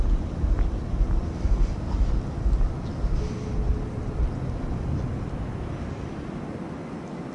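Wind buffeting the microphone as a gusty low rumble that eases off over the last couple of seconds, over faint outdoor street noise.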